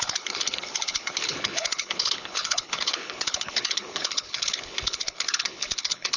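Hand-cranked 2-ton come-along ratchet clicking in quick runs, about two a second, as the handle is pumped. It is winching under load against a tree-anchored cable to lift a bogged track vehicle's side.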